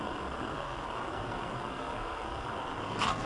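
Steady, loud engine and tyre noise of a car driving on a snowy road, heard from inside the car. A single short sharp knock comes about two and a half seconds in.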